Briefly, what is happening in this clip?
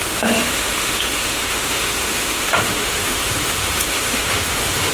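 Beef liver stir-frying in a wok.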